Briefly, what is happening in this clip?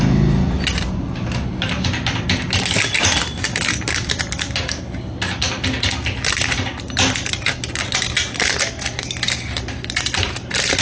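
Aluminium foil crinkling and crackling in irregular clicks as fingers press and rub it over a coin, over a steady low hum.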